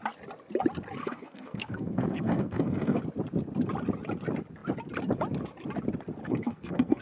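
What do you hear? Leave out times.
Mud volcano gurgling and popping as gas bubbles up through thick mud, a dense crackle of small pops.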